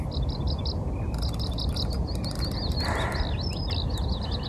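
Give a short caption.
Small birds singing: many quick chirping notes repeated throughout, over a low steady rumble.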